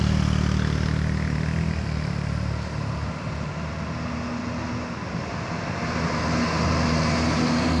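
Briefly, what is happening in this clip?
Heavy diesel trucks passing close by. Just before the midpoint the sound cuts out for an instant.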